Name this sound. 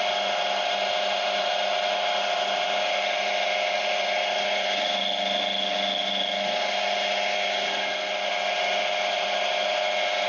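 milling machine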